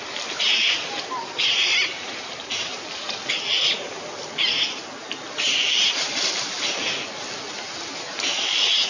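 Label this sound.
animal call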